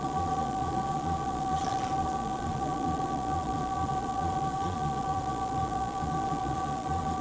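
Electric pottery wheel spinning: a steady whine of several fixed tones over a low hum. A faint wet swish of hands on the clay sounds about one and a half seconds in.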